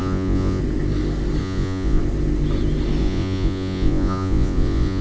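Steady low electrical hum made of several even low tones, with no speech over it.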